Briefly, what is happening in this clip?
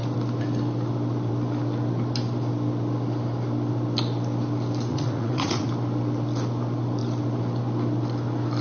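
Close-up eating sounds of a person chewing chicken wings: scattered wet smacks and clicks of the mouth and fingers, over a steady low hum.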